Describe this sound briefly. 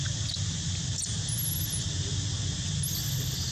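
Newborn long-tailed macaque giving short, very high, thin squeaks, four or so in two clusters, over a steady high hiss.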